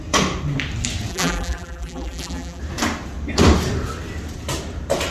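Irregular knocks and clunks of interior renovation work, about seven sharp hits spaced unevenly, the loudest a little past halfway.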